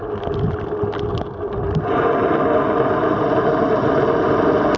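Steady mechanical drone heard underwater, with several constant tones over a hiss; it gets louder about two seconds in, and a single sharp click comes near the end.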